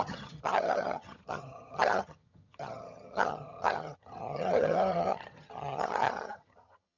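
Coyote barking and yipping: a string of short, sharp calls about once a second, stopping about six and a half seconds in.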